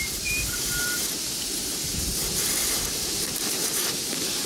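Fine steel wool hissing and crackling as it ignites from a short across car-battery leads, with a few sharp crackles near the end, over a steady low rumble. Birds chirp briefly in the background about a second in.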